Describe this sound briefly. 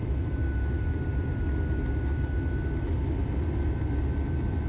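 Airbus A320 jet engines and airflow heard inside the cabin during the climb after takeoff: a loud, steady roar with a low drone and a thin high whine.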